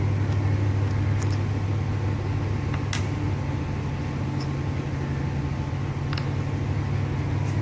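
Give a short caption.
Steady low machinery hum with a faint steady whine above it, and a few light metallic clicks as the clamp and nuts of a miniature boiler's manhole cover are worked loose.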